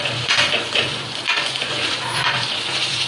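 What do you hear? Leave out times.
Green chillies with masala frying in oil in a metal kadhai, sizzling steadily.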